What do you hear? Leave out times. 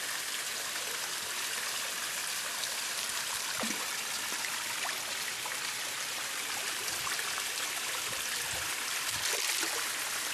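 Small rock waterfall spilling into a koi pond.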